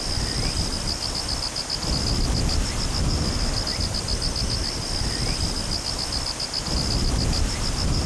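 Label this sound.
insects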